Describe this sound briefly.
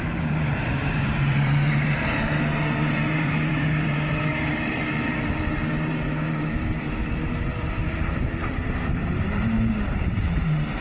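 Two-stroke 30 hp Yamaha short-shaft outboard running at speed, pushing a small boat across flat water.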